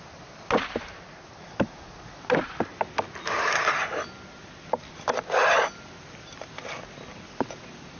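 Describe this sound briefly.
Large knife cutting catfish on a wooden cutting board: irregular sharp knocks of the blade striking the board, with a few longer scrapes of the blade along the wood.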